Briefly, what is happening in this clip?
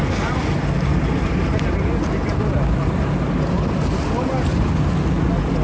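Fishing boat's engine running steadily under way, a constant low drone, with water rushing along the hull and wind on the microphone.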